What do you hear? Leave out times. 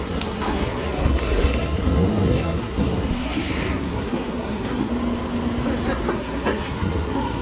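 Subway train running, heard from inside the carriage.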